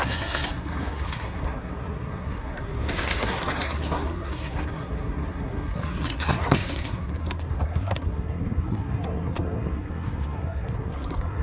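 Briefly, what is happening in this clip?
A steady low rumble.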